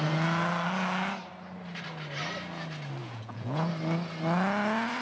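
Rally car engine running hard on a gravel stage. The note holds high, drops as the driver comes off the throttle about one and a half seconds in, sinks lower for a moment, then climbs steeply as the car accelerates away, with gravel and tyre noise over it.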